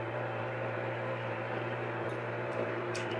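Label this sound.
hum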